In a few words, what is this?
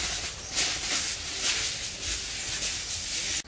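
leaves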